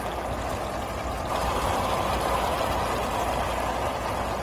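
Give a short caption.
Sharp knocks and clicks of a knife scoring a raw lamb leg on a tray.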